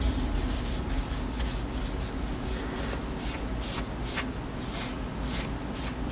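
Felt-tip marker drawing on paper: a series of short strokes of the tip across the sheet, over a faint steady room hum.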